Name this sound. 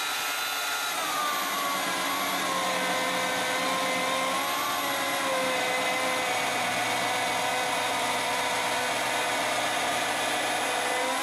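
electric chainsaw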